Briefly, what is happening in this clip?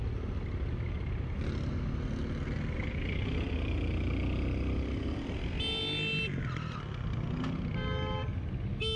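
Motorcycle riding in traffic, its engine and the wind making a steady rumble.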